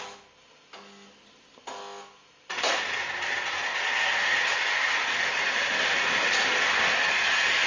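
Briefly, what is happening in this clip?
Trix Express H0 model railway under automatic control: several sharp clicks of the layout's switching (turnouts and relays).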